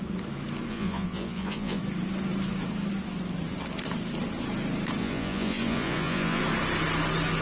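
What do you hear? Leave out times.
Scissors snipping and crinkly plastic parcel wrapping and tape being cut, torn and pulled off a cardboard box, in sharp clicks and crackles.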